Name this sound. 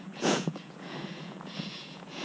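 footsteps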